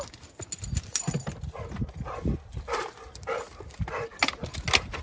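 A dog's paws crunching on gravel in short, irregular steps as it gets out of a car and walks about.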